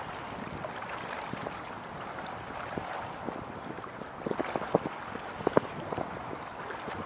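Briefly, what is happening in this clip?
Lake water lapping against the shore and pilings in small waves.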